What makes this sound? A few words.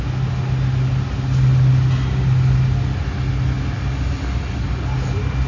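car engine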